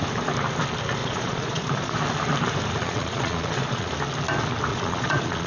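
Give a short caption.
Chicken pieces simmering in a spiced broth that has cooked down low in the pan, bubbling and sizzling softly.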